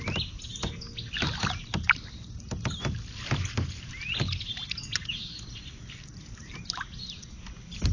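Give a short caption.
Repeated short bird chirps.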